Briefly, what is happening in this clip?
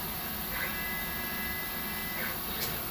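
Steady machine hum and hiss of a CNC steel-plate cutting machine in the workshop.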